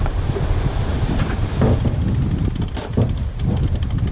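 Wind buffeting a camera microphone aboard a sailing yacht under way, over the rush of water along the hull, with a few knocks and clicks about one, one and a half and two and a half seconds in.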